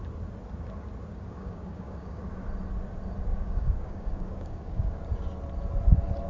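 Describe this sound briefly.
Crickets chirping in a steady high-pitched trill.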